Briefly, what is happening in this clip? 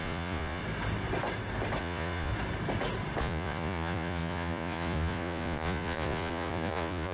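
Railway wagons of a works train rolling past at low speed. Their wheels click over the rail joints at uneven intervals over a steady rumble and a low hum.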